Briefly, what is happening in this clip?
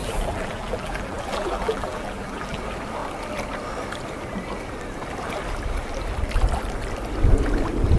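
Wind buffeting the microphone over the wash of the sea.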